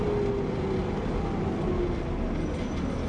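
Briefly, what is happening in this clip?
Diesel bus engine and automatic gearbox heard from inside the passenger saloon, running steadily.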